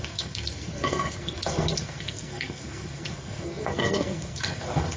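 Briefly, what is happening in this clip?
Chana dal cakes (dhoka) shallow-frying in hot oil in a kadai: a steady sizzle full of sharp crackles and pops, with the scrape and clink of a metal spoon lifting the fried pieces out of the pan.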